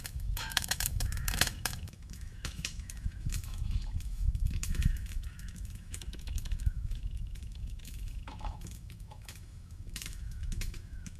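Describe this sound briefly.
Irregular crinkling and rustling with scattered light clicks and knocks of things being handled, over a faint low rumble.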